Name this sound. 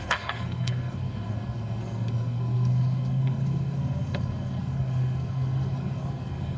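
softball bat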